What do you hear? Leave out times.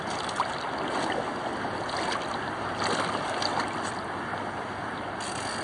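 Steady rush of river water flowing, with a few brief hissing swishes over it.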